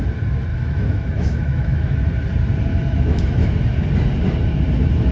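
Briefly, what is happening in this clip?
A train running close by: a heavy rumble of wheels on rail with steady high whines and a rising motor tone.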